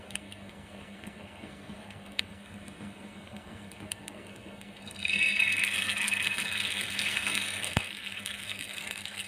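Semolina batter sizzling on a hot nonstick tawa as it is ladled on: a faint steady hum at first, then a hissing sizzle that starts suddenly about halfway through and eases a little later, with a single sharp click near the end.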